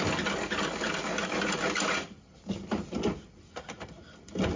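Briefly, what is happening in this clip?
Large plastic toy side-loader garbage truck pushed along a hardwood floor.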